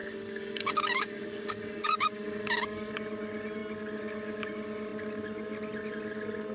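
Steady electrical hum from a wood-burning pen's power unit while the hot tip is worked over the pine, with three short squeaky chirps between about a half and two and a half seconds in.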